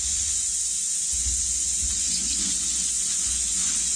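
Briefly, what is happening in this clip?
Compressed air from a workshop airline hissing steadily as it is blown into a seatbelt buckle's warning-light microswitch to clear dirt from the contacts.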